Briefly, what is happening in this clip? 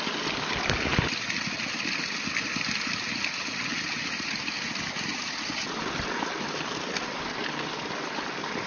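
Steady rushing and trickling of a mountain stream flowing over rocks.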